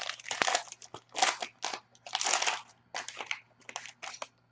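Foil wrapper of a hockey card pack crinkling in a series of short bursts as it is opened by hand. The bursts stop about four and a half seconds in.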